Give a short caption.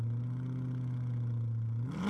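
Lotus-badged Opel Omega saloon's engine idling steadily through its exhaust.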